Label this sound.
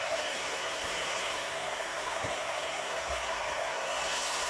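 leaf blower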